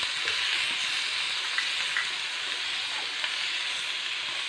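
Chicken pieces, shallots and chillies sizzling in hot sesame oil in a frying pan as they are stirred with a wooden spatula: a steady frying hiss with a couple of light knocks about two seconds in.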